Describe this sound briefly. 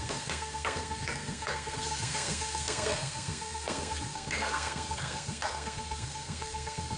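A metal chef's spoon stirs and scrapes a thick curry sauce in a steel frying pan, clicking against the pan, while the sauce bubbles and sizzles over a gas flame as it simmers down to thicken.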